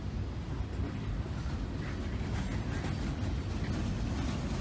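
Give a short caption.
Loaded steel gondola cars of a freight train rolling over a steel railroad trestle: a steady heavy rumble of wheels on rail.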